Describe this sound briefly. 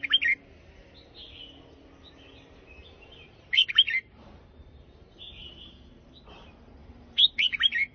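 Red-whiskered bulbul singing.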